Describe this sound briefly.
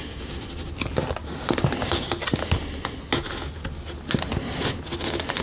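Hands working the pull tab on a cardboard product box: faint, scattered scratches and small clicks of fingers on the card as the tab is pulled.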